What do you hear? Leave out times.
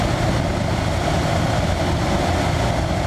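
Piper J-3 Cub's propeller engine running steadily in cruise flight, a constant drone mixed with propeller and wind noise, heard from inside the cockpit.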